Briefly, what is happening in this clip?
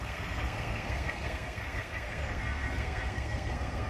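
A vehicle engine running steadily with a low, pulsing rumble.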